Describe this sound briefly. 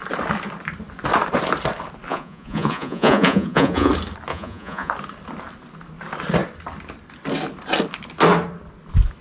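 Irregular knocks and clunks of steel solar-panel mounting brackets and bolts being handled and shifted on a steel roof.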